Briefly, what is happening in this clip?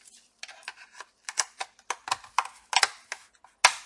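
Hands working on a laptop's underside during reassembly.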